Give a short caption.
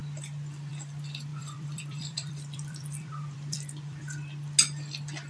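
Close-up eating sounds: chewing instant noodles and the scattered clicks and taps of plastic chopsticks against a plate, over a steady low hum.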